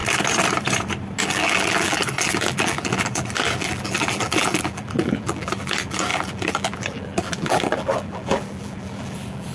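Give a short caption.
Pens, pencils, a plastic sharpener and an eraser clattering against each other and being set down on a hardboard desk as they are taken out of a wooden pencil box: a quick, irregular run of small clicks and knocks.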